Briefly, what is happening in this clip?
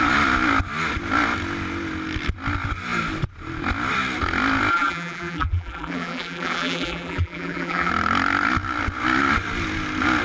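Sport quad's engine revving up and down under racing throttle, its pitch rising and falling again and again, with knocks and rattles as it goes over the rough dirt track.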